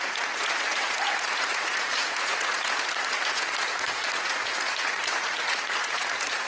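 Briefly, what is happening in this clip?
Large audience applauding steadily.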